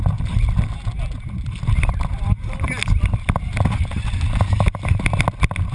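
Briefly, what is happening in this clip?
A person sliding down a wet plastic-sheeted water slide, heard from a helmet camera.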